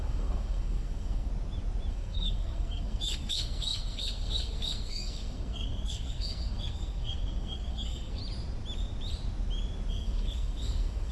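A bird chirping in a quick, continuous run of short falling notes, starting about two seconds in and going on for around ten seconds, over a low steady rumble.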